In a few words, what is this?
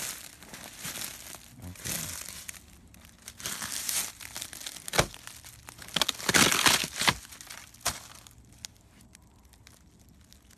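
footsteps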